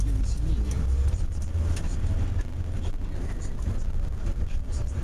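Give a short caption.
Minibus cabin on the move: a steady low engine and road rumble with scattered light rattles, and a faint voice from the radio underneath.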